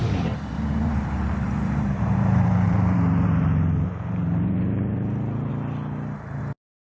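Car engine running hard as it is driven on an ice track, its pitch climbing steadily, easing off twice and climbing again. The sound cuts off abruptly near the end.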